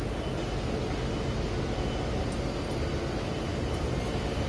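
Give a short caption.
Steady low drone of ship diesel engines running, a hum of several low tones under an even hiss.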